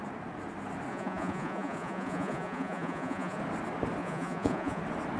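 Marker pen writing on a whiteboard: a steady, faint scratchy rubbing with a couple of small taps about four seconds in.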